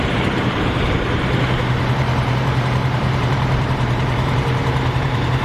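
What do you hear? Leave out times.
Vintage tractor engines running steadily.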